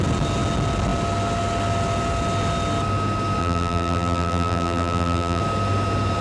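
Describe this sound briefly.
Military helicopter turboshaft engines running.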